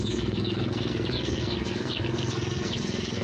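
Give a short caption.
A flock of swiftlets twittering as they circle in the air, a dense stream of quick, high, falling chirps.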